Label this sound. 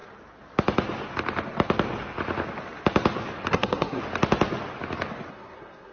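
bangs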